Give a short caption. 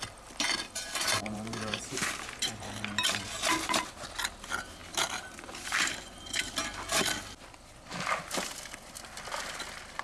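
Hand excavation tools, a small pick and a trowel, chipping and scraping dry soil among stones, giving irregular clinks and scrapes.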